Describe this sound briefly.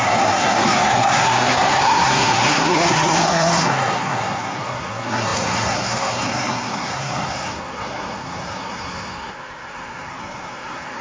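1927 Rolls-Royce 20 HP's six-cylinder engine and running gear as the car drives by on the road. The sound swells as the car nears and passes.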